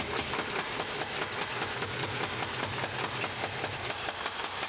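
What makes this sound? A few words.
power hammer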